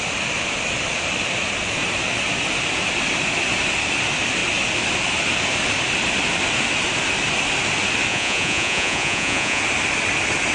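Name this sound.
river cascade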